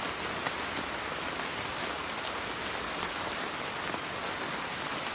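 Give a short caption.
Steady rain-like hiss with faint scattered patter, unchanging throughout: the masking background of a subliminal affirmations track.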